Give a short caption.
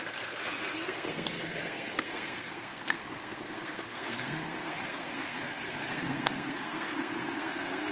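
Rain-swollen woodland stream running fast over the ground and rocks, a steady rush of gurgling water. It is runoff from heavy overnight rain, flowing where there was no water the day before.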